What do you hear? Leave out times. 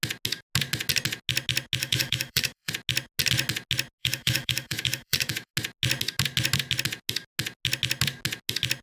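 Rapid typing on a computer keyboard.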